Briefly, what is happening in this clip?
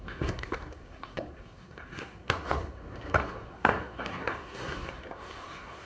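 Irregular scuffs, knocks and crunches as a limp body is dragged by the legs across a floor strewn with broken chips, with footsteps among them.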